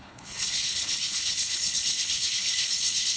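LaserMen LM-2000W handheld laser welder starting a wire-fed fillet weld on steel plate about half a second in: a loud high hiss with crackle that pulses about five or six times a second, over a faint steady high tone.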